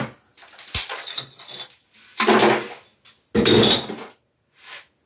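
Ceramic wall tiles being chipped off a wall with a hammer and chisel. There is a sharp knock about a second in, then two longer crunches near the middle as tile and mortar break away.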